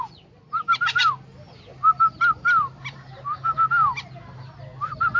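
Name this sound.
myna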